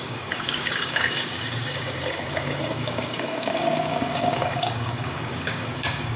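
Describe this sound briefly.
Hot tea poured into a glass jar: a faint steady trickle whose pitch rises as the jar fills, with a few sharp clicks of the vessel in between.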